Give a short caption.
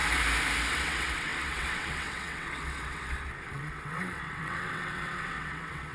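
Ski-Doo 800R's two-stroke twin running steadily at low speed.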